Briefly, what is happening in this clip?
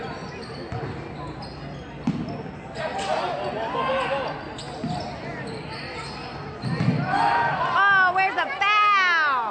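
Basketball game on a hardwood gym court: the ball dribbling, sneakers squeaking, and voices of players and spectators calling out, with the echo of a large hall.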